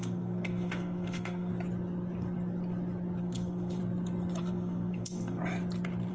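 Close-up chewing of mango slices dipped in vinegar and soy sauce: scattered wet mouth clicks and lip smacks, over a steady low hum.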